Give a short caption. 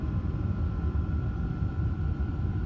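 Boeing 777-300's turbofan engines at takeoff thrust, heard from inside the cabin during the takeoff roll and liftoff. The rumble is loud and steady, with a steady high fan whine over it.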